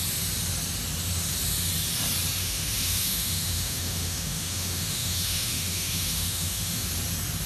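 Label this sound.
spray gun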